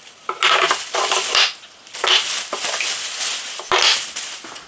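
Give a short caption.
A black plastic garbage bag rustling and crinkling in bursts as wooden blocks are pulled out of it, with the blocks knocking down onto a wooden workbench top.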